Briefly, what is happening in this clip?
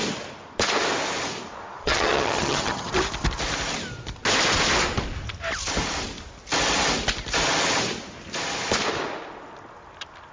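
Sustained battle gunfire: repeated bursts of fire from a German belt-fed machine gun mixed with bolt-action rifle shots, one volley after another with only short gaps between them.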